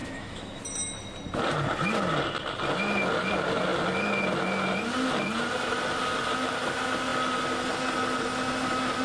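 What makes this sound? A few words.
blender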